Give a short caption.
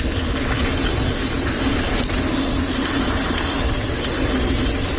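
Yeti SB150 full-suspension mountain bike rolling steadily over dry dirt singletrack: continuous tyre and drivetrain rattle over a low rumble of wind on the microphone.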